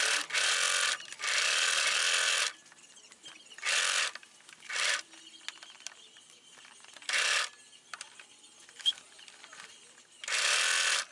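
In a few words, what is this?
sewing machine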